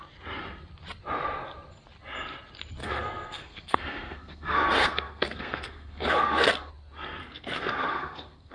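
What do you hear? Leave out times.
A man breathing hard from exertion while walking.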